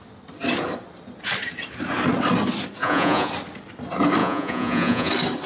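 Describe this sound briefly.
Metal spoon scraping thick frost off the walls and shelves of a freezer compartment in quick, irregular strokes.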